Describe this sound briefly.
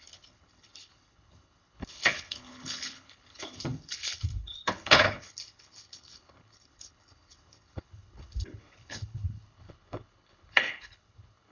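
A kitchen knife slices garlic cloves on a wooden cutting board.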